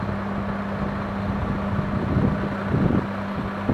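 Diesel water-tanker truck engine running with a steady low hum, with gusts of wind buffeting the microphone over it.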